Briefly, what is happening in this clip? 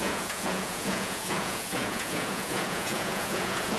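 Steam locomotive DSB E 991 starting its train away.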